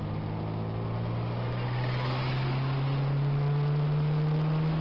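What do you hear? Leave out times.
Maruti Esteem engine breathing through a K&N free-flow air filter and free-flow exhaust, heard from inside the cabin.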